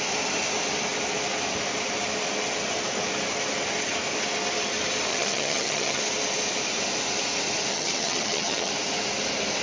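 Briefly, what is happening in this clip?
Grinding wheel of a roll grinder working the flutes of a steel corrugated roll under a stream of coolant.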